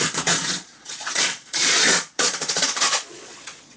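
Black plastic wrapping around a package crinkling and rustling as it is handled and pulled at, in several loud bursts of crackling.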